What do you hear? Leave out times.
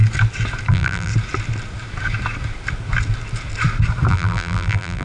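Low rumbling handling noise on a body-worn camera microphone, with scattered sharp clicks and knocks as an airsoft rifle is reloaded by hand, its magazine and gear clattering.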